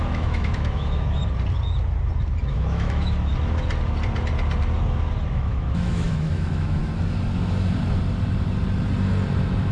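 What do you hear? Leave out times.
Polaris RZR Pro XP 4 side-by-side's engine running steadily as it drives over sand, heard from a camera mounted on the vehicle.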